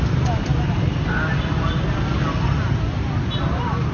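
Outdoor street ambience: a steady low rumble throughout, with faint voices talking in the background.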